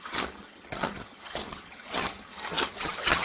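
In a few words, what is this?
footsteps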